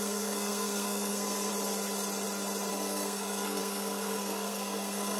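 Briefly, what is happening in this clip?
Hot-air popcorn popper's blower fan running steadily: a constant hum with a rush of air. The kernels are still heating and have not yet begun to pop.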